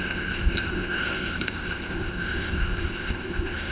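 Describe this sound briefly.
Wind rumbling on a fast-moving camera, with a steady high whir of wheels rolling along a forest path behind a pulling dog.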